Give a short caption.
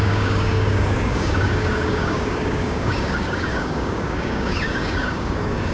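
Ocean surf breaking on a rocky shore: a steady, loud wash of waves.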